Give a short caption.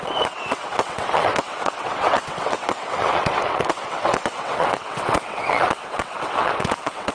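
Fireworks display: a rapid, unbroken barrage of bangs and crackles from aerial bursts and ground-fired tubes.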